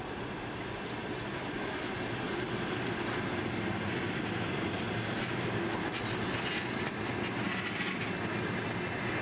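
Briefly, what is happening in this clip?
Long-distance passenger train coaches rolling steadily past the platform, their wheels clacking over the rail joints.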